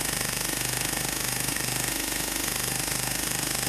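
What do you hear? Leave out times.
An engine running steadily with a fast, even chugging pulse.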